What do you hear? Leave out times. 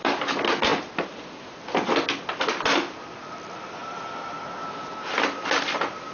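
Brown paper grocery bag rustling and crackling in irregular bursts as a kitten moves and scrambles inside it.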